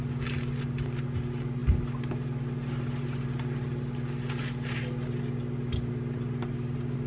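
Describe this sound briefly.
Kitchen food prep: a sharp knock.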